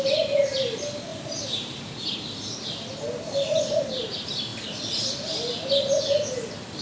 Sound effects > Animals
Sparrows doves 01 2022.04
Strong, noisy ambience. Sparrows and doves from the neighborhood. Morning recording if i recall.
ambience, birds, dove, sparrow